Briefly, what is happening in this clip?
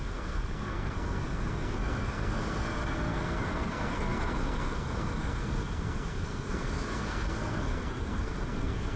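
KTM Duke 200 single-cylinder engine running on the move, its pitch climbing and dropping several times as the revs rise and fall through the gears. Steady wind and road noise lies under it.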